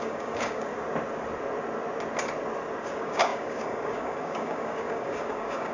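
Steady whir of an electric space heater's fan, with a few light clicks and taps from wing parts being handled; the sharpest click comes about three seconds in.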